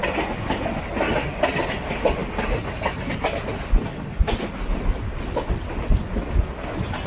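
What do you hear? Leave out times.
Passenger train coach running along the track: a steady rolling rumble with frequent sharp clacks as the wheels pass over rail joints, busier in stretches.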